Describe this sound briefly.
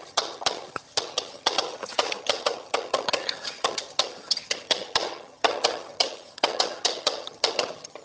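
Chalk writing on a blackboard.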